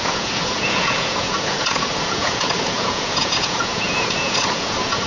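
House finch cracking sunflower seeds and pecking at a wire-mesh feeder: sharp little clicks, a quick cluster of three about two seconds in and scattered single clicks after, over a steady hiss.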